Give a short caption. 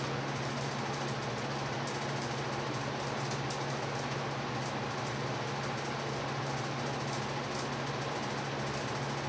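Steady whir of room fans and an air conditioner running, with a constant low hum under an even rushing noise.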